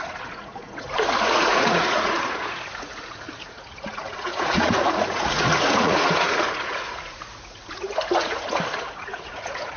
Novigrad, Croatia - square hole
sounds of sea from near the square hole, pebbles and sea foam
18 July 2013